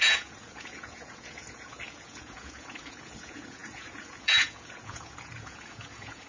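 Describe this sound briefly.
A glass bowl and kitchenware clinking against a frying pan as chopped spring onions are tipped in.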